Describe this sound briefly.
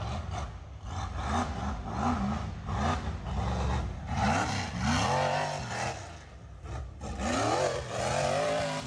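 Off-road rock racing buggy's engine revving hard in repeated bursts.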